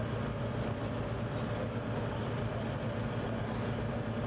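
Tugboat diesel engine running steadily, a low even hum.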